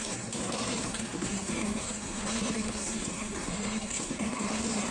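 Plastic wheels of a children's swing car rolling over rough concrete: a faint, steady rolling noise.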